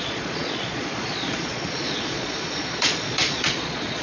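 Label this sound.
hammering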